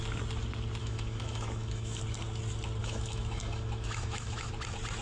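A series of sharp clicks over a steady low hum, coming faster near the end at about four to five a second.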